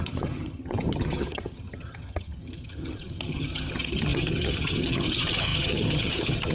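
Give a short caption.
Bicycle ridden over a sandy, gravelly forest track: tyres rumbling and crunching, with the bike rattling over bumps.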